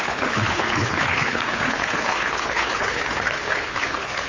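Audience applauding: dense clapping of many hands, easing slightly near the end.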